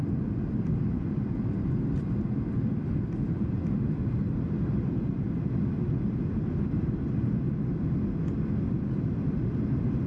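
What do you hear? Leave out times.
Steady low cabin noise inside a Boeing 737-800 on approach with flaps extended: its CFM56 jet engines and the airflow over the fuselage make an even, unbroken low roar.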